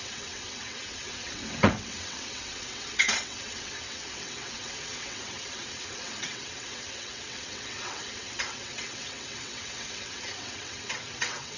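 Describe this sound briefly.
Chicken frying in hot oil in a pan: a steady sizzle, with scattered clicks and knocks of metal tongs against the pan.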